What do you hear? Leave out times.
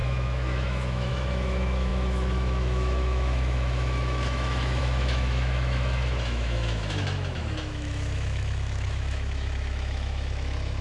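Gehl AL440 compact wheel loader's diesel engine running at working revs with a whine from its drive.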